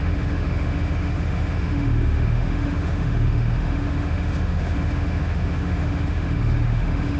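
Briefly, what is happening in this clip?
Zetor 16145 tractor's diesel engine running steadily while it drives the hydraulics for a pressure test, with a thin steady high whine over the engine note.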